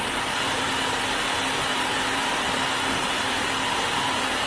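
Idealife food processor motor running steadily, its blade grinding beef with ice and seasonings into smooth meatball paste.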